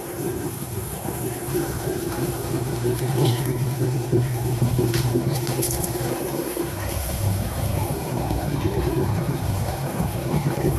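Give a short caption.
Steady machine hum with a constant mid-pitched tone over a low drone, unchanging throughout, from a running motor-driven unit.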